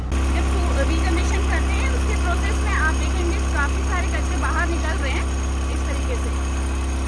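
Tata Ace Gold BS6's 700cc two-cylinder diesel engine running steadily at a raised idle during a forced diesel particulate filter regeneration. The steady engine note sets in just under half a second in and stops just before the end.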